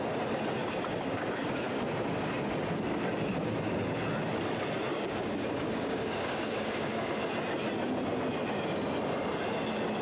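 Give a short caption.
Intermodal freight train of double-stack container well cars rolling past at close range: steady, loud noise of steel wheels on the rails.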